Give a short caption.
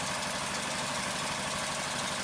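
Honda small gasoline engine on a Landa PD3 pressure washer, just pull-started and running steadily, driving the pump as AR Pump Saver antifreeze is drawn through it for winterizing.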